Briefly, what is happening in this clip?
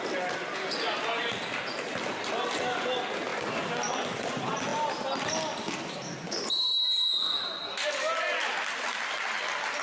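Live high-school basketball in a gym: a ball dribbling, sneakers squeaking and a steady babble of player and crowd voices.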